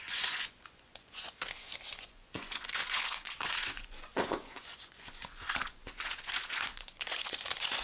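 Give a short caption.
Thin clear plastic sleeves and plastic packaging being handled, crinkling and rustling in irregular bursts.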